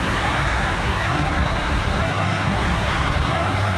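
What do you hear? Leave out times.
Trains moving slowly through an elevated station: a red Kyudai Main Line diesel railcar and a white 885 series electric express. A steady rumble with a low hum grows gradually louder.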